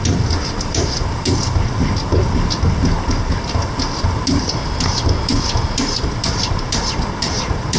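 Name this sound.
cat claws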